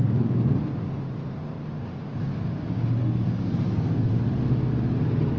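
A kitchen knife scoring slits into a whole pomfret on a wooden cutting board, over a steady low rumble that is the loudest thing heard. A single sharp tap of the knife on the board comes near the end.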